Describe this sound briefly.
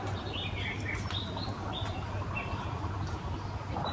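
Birds chirping faintly: a run of short calls that fall in pitch, over a low steady hum.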